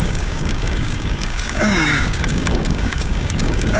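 Strong headwind buffeting the microphone in a continuous low roar. A cyclist's strained, groaning exhalation of effort comes through it about two seconds in and again near the end.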